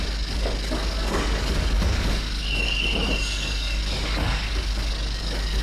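Grappling on wrestling mats: a few sharp thuds and knocks of feet and bodies on the mat over a steady low hall hum, with a brief high steady tone lasting about a second near the middle.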